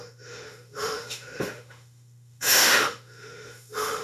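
A man breathing hard through the mouth while rowing a kettlebell, with short breaths out and one loud, forceful exhale about three seconds in.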